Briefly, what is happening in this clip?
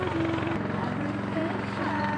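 A motor running steadily with a low, even drone, while women talk and laugh over it.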